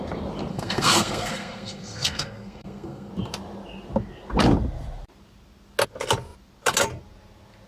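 Car door latch clicking open as the outside handle is pulled, the door swinging, then the driver's door shutting with a thump about four seconds in, after which the outdoor background falls away. Three sharp clicks follow inside the closed cabin of the Tata hatchback.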